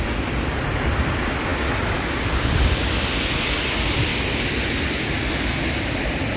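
Wind blowing across a phone's microphone outdoors: a steady rush with low rumbling buffets.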